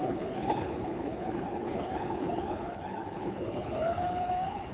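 Longboard wheels rolling over city pavement, a steady rushing noise, with short high squeals that rise and fall now and then; the clearest is a longer wavering squeal about three and a half seconds in.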